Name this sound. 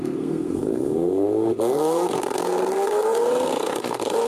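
car engine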